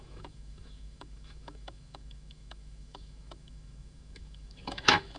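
Camera autofocus motor clicking irregularly, a few small ticks a second, as it hunts for focus. About five seconds in, one short, loud burst of noise.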